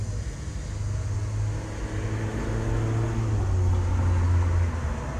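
Low engine rumble of a motor vehicle that grows louder toward about three and a half seconds in, its pitch dropping slightly, then eases off. A short scratchy noise sounds right at the start.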